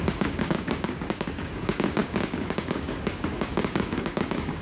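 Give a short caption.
Fireworks display.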